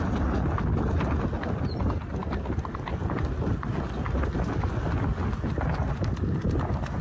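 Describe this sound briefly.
Hoofbeats of a Kathiyawadi horse cantering on a dirt track: a quick, uneven run of dull thuds over a low wind rumble on the microphone.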